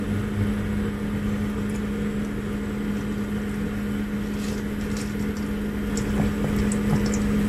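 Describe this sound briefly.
Oil frying in a pan on an induction hob, under the hob's steady low hum.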